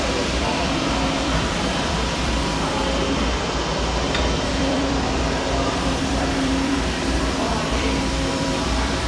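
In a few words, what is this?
machinery hum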